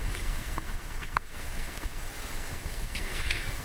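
Low rumbling noise on the microphone, with a small click about a second in and a sharp click about one and a half seconds in.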